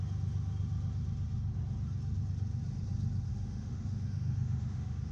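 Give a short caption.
Steady low rumble of a car in motion, engine and road noise heard from inside the cabin, with a light hiss above it.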